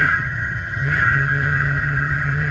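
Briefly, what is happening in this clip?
Ski-Doo snowmobile engine revving up and falling back again and again as it runs along the trail.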